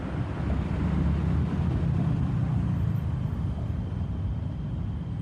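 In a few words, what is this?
jet airliner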